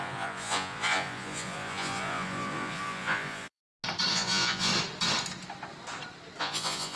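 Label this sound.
hand tool work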